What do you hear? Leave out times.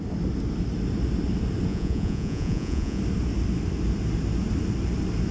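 Steady cabin noise inside a Boeing 757-200 on approach, heard from a window seat: a continuous low rumble of engines and airflow with a faint high whine above it.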